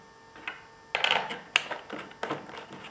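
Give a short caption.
Parts of a small Tesla turbine knocking and clicking together as it is put back together by hand: the clear plastic end housing set in place and small metal bolts fitted.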